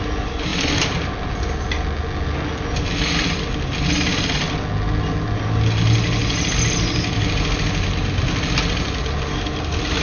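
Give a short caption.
Industrial sewing machine stitching a boning casing. Its motor hums steadily.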